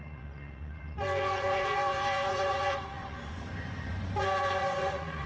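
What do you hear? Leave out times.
A Metrolink commuter train's horn sounds the grade-crossing signal: long, long, short, long.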